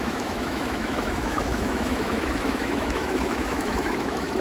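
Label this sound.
stream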